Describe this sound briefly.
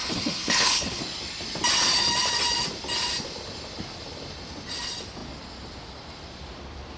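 Freight car wheels squealing in short, high-pitched bursts as the autorack cars round the tight curve of a wye, over the steady rumble of the rolling train.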